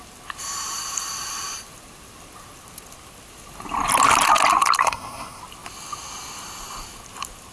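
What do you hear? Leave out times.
Scuba diver breathing through a regulator.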